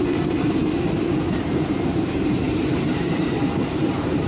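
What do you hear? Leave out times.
A KRL commuter electric multiple unit, a former JR 205 series, running along the platform with a steady rumble of wheels on rails.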